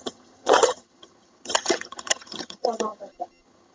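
A plastic snack bag crinkling as it is handled, in a few short bursts with sharp clicks between them. A brief voice sound comes near the end.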